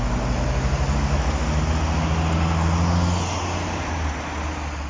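Car driving across a railroad level crossing, its engine humming steadily as it passes, with more road traffic behind it. The sound fades out near the end.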